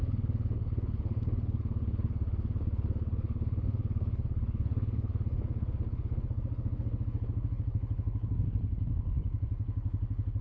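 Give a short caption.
Honda TRX-420 ATV's single-cylinder four-stroke engine running at a steady speed while riding a rough dirt trail, heard close up from the handlebars. It makes a loud, even hum.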